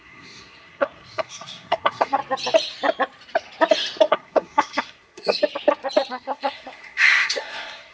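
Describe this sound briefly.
Roosters and hens clucking and calling repeatedly.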